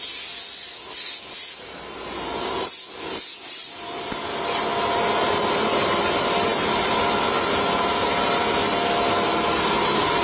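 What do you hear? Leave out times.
Woodworking CNC router machinery running steadily with a faint whine.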